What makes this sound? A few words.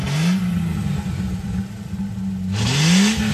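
car engine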